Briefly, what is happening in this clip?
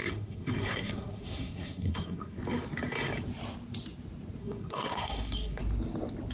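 A person biting into and chewing a Korean corn dog, the fried batter coating giving irregular quiet crunches between stretches of chewing.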